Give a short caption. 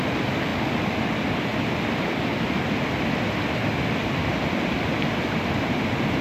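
River water pouring over a low dam: a steady rush of whitewater.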